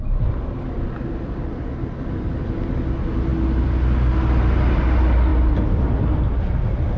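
A single-decker bus coming along the road toward the listener, its engine and tyre noise steadily growing louder and loudest near the end as it draws close.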